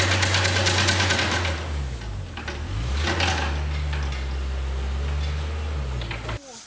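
Compact farm loader's engine running under load while spreading straw with its grab fork, its pitch dipping and rising again about two to three seconds in. The sound cuts off abruptly near the end.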